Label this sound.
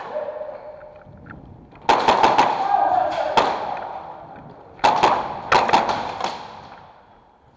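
airsoft gun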